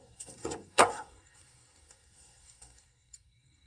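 A short rustle, then one sharp knock about a second in, with a faint steady high whine and low hum underneath.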